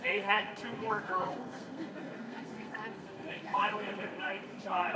munich - city tour, theatiner church